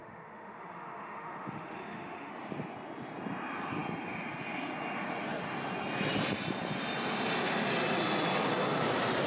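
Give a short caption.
Boeing 767-300 twin-engine jet airliner on final approach, passing low overhead with gear down.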